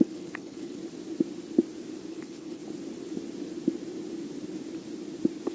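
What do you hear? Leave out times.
Muffled underwater sound picked up by an action camera in a waterproof housing: a steady low hum with about seven sharp, irregularly spaced clicks.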